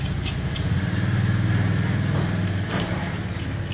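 A motor engine running with a steady low hum that swells through the middle and eases off near the end, with a few light clicks over it.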